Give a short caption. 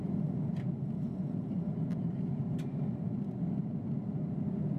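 Steady low rumble of cabin noise inside an Airbus A330 airliner in descent: engine and slipstream noise, with a few faint clicks over it.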